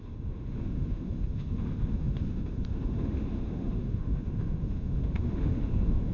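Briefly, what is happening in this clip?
Mountain bike rolling over dirt singletrack, with heavy wind rumble on the microphone and tyre and trail noise, plus occasional knocks and rattles from bumps.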